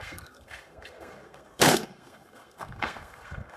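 A single shotgun shot about one and a half seconds in, with a few much lighter knocks and clicks around it.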